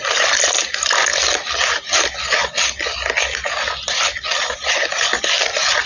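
Plastic spoon stirring granulated sugar into coconut milk in a plastic bowl, scraping round the bottom in quick, irregular strokes while the sugar dissolves. The sound cuts off abruptly just before the end.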